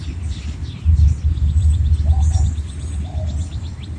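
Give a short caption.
Small birds chirping.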